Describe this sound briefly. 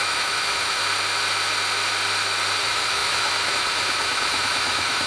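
Milling machine spindle running steadily, driving a disc gear cutter through a steel gear blank during gear cutting: a continuous machine hum with a bright hiss.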